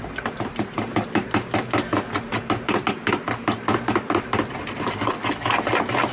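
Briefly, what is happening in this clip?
Thick peanut sauce being stirred briskly in a white bowl.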